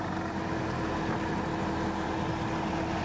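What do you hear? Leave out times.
Single-engine light aircraft's piston engine and propeller droning steadily in the cabin.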